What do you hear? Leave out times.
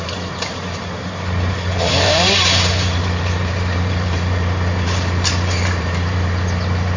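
Tree-service machinery running. A steady low engine drone comes first.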